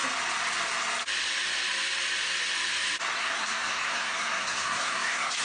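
Shower water running in a steady hiss, broken by two very short dropouts.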